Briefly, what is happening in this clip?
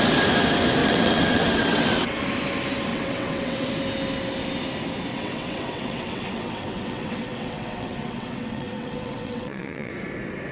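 Jet aircraft engines whining on a runway as the plane takes off, with several high whining tones sliding slowly down in pitch.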